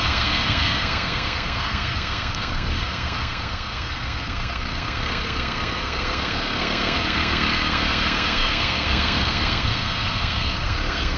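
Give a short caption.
Honda XR650R's single-cylinder four-stroke engine running at speed on a gravel track, with heavy wind noise on the microphone.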